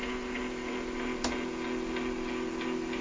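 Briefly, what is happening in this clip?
Foldio Smart Turntable's motor running as the platform rotates: a steady, humming mechanical sound, with two light clicks.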